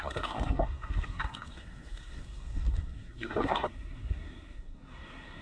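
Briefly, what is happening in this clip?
Stand-up paddleboard paddle strokes in calm lake water: the blade dipping and pulling with splashes and drips.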